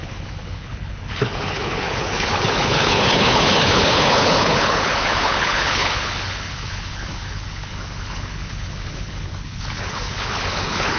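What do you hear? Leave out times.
Sea surf breaking and washing up on a sandy beach, with wind buffeting the microphone.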